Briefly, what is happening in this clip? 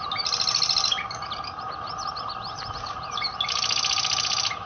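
Marsh wren singing.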